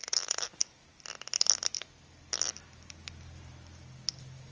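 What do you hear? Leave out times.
Short scrapes and rattles of small metal nitrous transfer pump parts being handled and worked on a bench, about seven in all.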